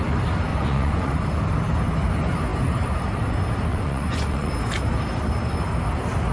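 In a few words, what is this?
ambient noise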